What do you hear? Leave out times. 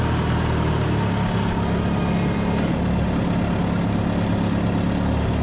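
Skid-steer loader's engine running hard as heard from the cab, its pitch stepping up and down as the machine drives and works.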